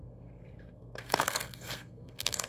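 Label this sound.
slime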